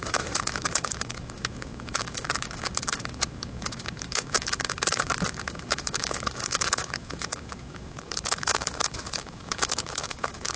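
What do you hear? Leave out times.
Plastic Megaminx puzzle being turned quickly by hand: bursts of rapid clicking and clacking as its faces rotate, with short pauses between the bursts.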